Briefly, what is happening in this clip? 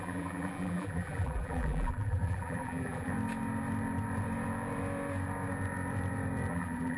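Porsche Cayman S race car's flat-six engine heard from inside the cabin at race pace, loud and hard-driven. Its pitch climbs under acceleration and drops off repeatedly through the laps as it shifts gears and slows for corners.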